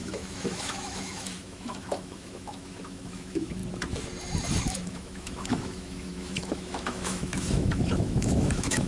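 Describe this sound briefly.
Small wind-driven waves slapping and lapping against a motorboat's hull in irregular knocks, over a steady low hum.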